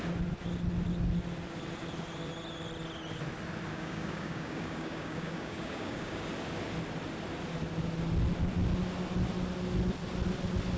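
Electric motor and pusher propeller of a Bixler 2 RC plane humming steadily, with wind rushing over the onboard camera's microphone; the motor hum grows louder near the end.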